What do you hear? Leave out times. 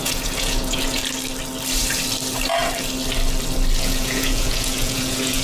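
Zander (pike-perch) fillets sizzling in hot oil in a frying pan, a steady crackling hiss, over a steady low hum.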